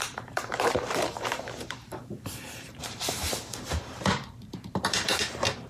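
Paper and card being handled: rustling and crinkling with scattered light clicks and taps, a sharp knock about four seconds in, then a quick run of taps.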